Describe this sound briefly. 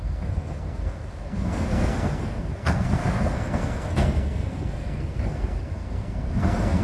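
Freight train's autorack cars rolling past close by: a steady low rumble of steel wheels on rail, broken by scattered clicks and clanks.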